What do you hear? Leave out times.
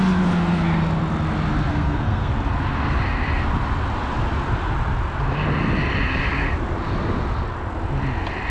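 Steady noise of road traffic on a multi-lane road, with wind on the microphone of a bicycle-mounted action camera.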